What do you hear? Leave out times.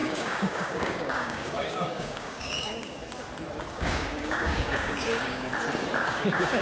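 Table tennis rallies: the ball clicking sharply off the bats and the table in quick succession, over voices echoing in a sports hall.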